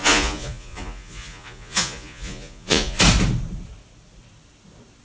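A few knocks and footsteps on a wooden floor, then a heavy thump about three seconds in.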